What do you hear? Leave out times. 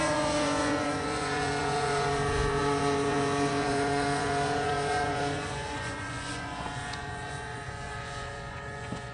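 RC model airplane engine and propeller droning steadily as the plane climbs out and circles overhead.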